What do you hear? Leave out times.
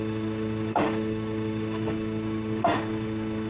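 Cleaver chopping down through firm tofu onto a plastic cutting board.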